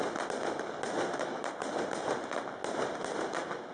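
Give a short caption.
Daytime festival fireworks barrage.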